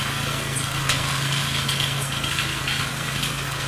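Steady low hum of an idling vehicle engine, with a few faint taps over it.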